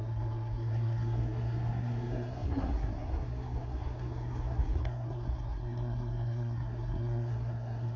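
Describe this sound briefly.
A 1990 Nissan Pulsar GTI-R's turbocharged 2.0-litre four-cylinder engine running at a steady pace under way, heard from inside the cabin as a steady low drone with road noise.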